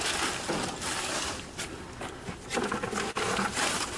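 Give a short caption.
Vegetable scraps, mostly lettuce and cabbage leaves, being tipped and spread onto a compost pile: irregular rustling and crinkling with soft scattered pats as the leaves land.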